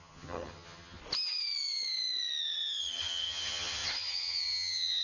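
Two Röder Heulsusen whistling whirlers take off one after the other, each giving a loud piercing whistle that falls in pitch as it spins up into the air. The first starts about a second in, and the second about three and a half seconds in.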